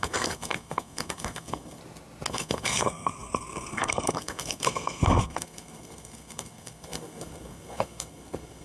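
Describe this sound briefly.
Irregular light clicks and crinkling, as of small things and wrapping being handled, coming in clusters.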